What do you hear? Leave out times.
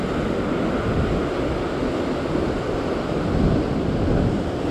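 Rough sea surging and breaking over shoreline rocks in a steady, churning wash, with wind buffeting the microphone.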